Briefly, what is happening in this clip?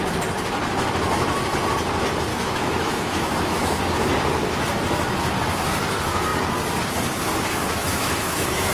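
Big Thunder Mountain Railroad mine-train roller coaster running along its track, heard from inside the car as a steady rattle and clatter with faint squeals now and then.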